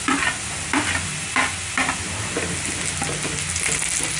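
Sliced onions going into a frying pan of potatoes frying in hot oil: several sharp knocks of utensils against the pan in the first two seconds, then stirring, with the oil crackling and sizzling near the end.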